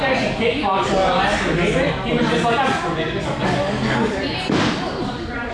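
Indistinct talk of several people echoing in a large hall, with one sharp smack about three-quarters of the way through.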